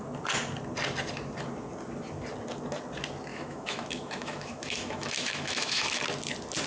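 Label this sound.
plastic bag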